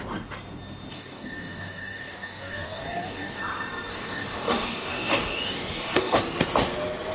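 Tobu 30000-series electric train pulling away: its VVVF inverter traction motors give a whine that rises in pitch as it gathers speed. From about four and a half seconds in come several sharp clacks of the wheels over rail joints.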